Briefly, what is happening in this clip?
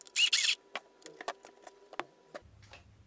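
Small plastic parts of a 1/14 RC truck axle differential clicking and rattling as they are handled.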